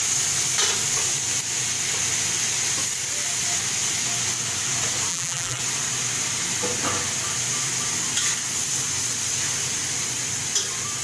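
Shredded daikon radish and dried shrimp sizzling in a steel wok while a metal spatula stirs and scrapes through them. A few sharp clinks of the spatula stand out against the steady sizzle.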